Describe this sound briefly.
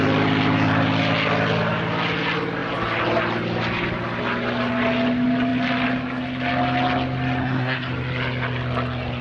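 North American P-51D Mustang's Packard Merlin V12 engine and propeller flying aerobatic manoeuvres, a steady drone whose pitch slowly rises and falls as the aircraft manoeuvres.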